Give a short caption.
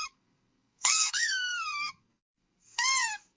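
A series of four high-pitched squeaks. Each starts sharply, jumps up in pitch and slides back down.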